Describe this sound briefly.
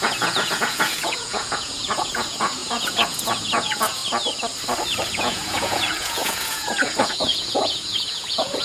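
A flock of young chickens feeding on scattered grain: rapid pecking taps on the ground with soft clucks and short calls throughout.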